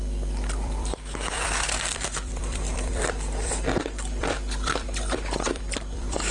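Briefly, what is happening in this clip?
Close-up crunching of someone biting into a block of frozen ice.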